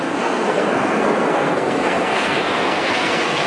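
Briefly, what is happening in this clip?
Ocean surf breaking on a rocky shore: a steady rushing wash that swells a few times.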